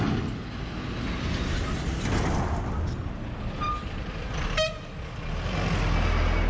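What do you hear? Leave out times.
Heavy trucks and buses passing close by, with engine and tyre noise.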